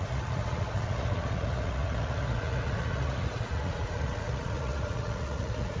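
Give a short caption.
Diesel engine of a Kubota DC70 combine harvester running steadily as the tracked machine crawls up a bank.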